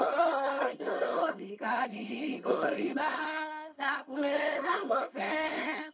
Boven-Suriname, Suriname - Futunakaba village women singing
Futunakaba village women singing. These women were participating in a project to learn them sustainable agriculture and hpow to sell their surplus on local markets. So for the first time they got money in their purse. Some men were happy with this extra income, others objected to it: women with thwie own money could get to much confidence and a big mouth. I asked a woman what she woulkd buy from her first well-earned money. She answered: "Matrassi!"
7 May 2000